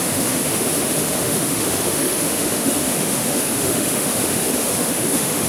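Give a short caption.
Rushing water of a small forest waterfall and stream, a steady noisy wash.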